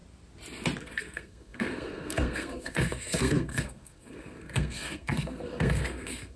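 Irregular small clicks, taps and paper rustles of hands applying thin double-sided tape from a roll to the edges of a small paper pocket and handling the tape roll and tools on a wooden table, with a sharper tap about six seconds in.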